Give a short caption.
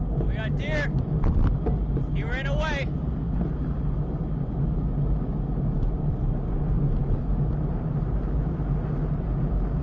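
Steady wind rush and road noise over an action camera's microphone on a moving bicycle.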